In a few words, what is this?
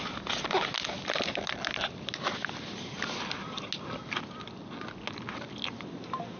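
crunching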